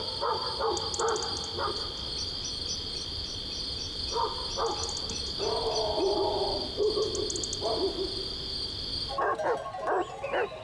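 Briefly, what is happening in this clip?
Outdoor wildlife ambience.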